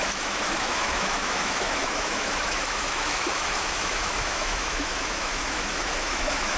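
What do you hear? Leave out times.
Water of a waterfall rushing in a loud, steady, unbroken rush of noise.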